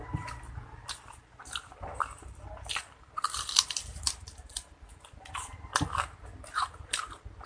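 Close-up crunching and chewing of crispy fried pork, loudest in a burst of crunches about four seconds in, then more crunchy chewing.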